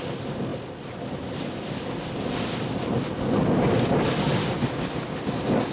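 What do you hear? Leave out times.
Tropical-storm-force wind gusting hard with driving rain.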